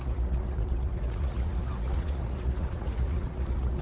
Dunkerque Port Est tugs - DK Port Est tugs
Dunkerque, Port Est, two tugs passing towards the sealock. Zoom H2.